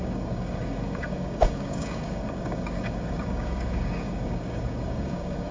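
Steady low rumble inside a parked car's cabin, with one sharp click about a second in.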